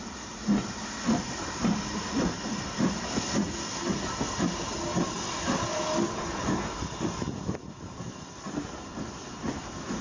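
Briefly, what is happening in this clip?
BR Standard 4 2-6-4T steam tank locomotive working a passenger train.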